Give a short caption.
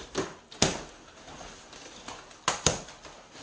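Plastic wrapping rustling and crinkling as a packaged sofa section is unwrapped, with repeated sharp knocks and thumps from handling the furniture and its cardboard packing.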